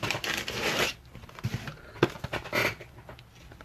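Cardboard packaging being handled as a trading-card blaster box is pulled out of its shipping box: rustling and scraping in the first second, then a few light knocks and a short rustle, quieter toward the end.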